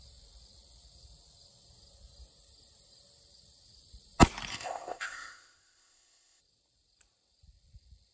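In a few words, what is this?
gunshot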